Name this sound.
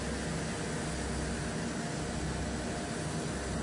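recycling machine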